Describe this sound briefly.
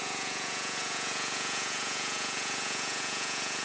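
Small petrol-engine water pump running steadily under load, pulling ditch water through a suction hose and strainer.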